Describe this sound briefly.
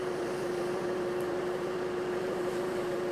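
An engine running at a steady speed, a constant unchanging drone.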